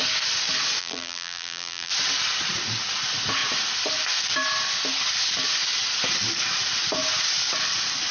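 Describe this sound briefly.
Red mushrooms sizzling as they fry in a metal wok over a wood fire, stirred with a wooden spatula. The spatula scrapes and knocks against the pan at irregular intervals, and each knock makes the wok ring briefly.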